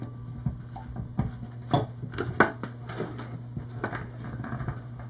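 Fingers handling a CAT5e keystone jack and its trimmed wire ends: scattered small plastic clicks and ticks, with two sharper ones about one and a half and two and a half seconds in. A faint steady low hum runs underneath.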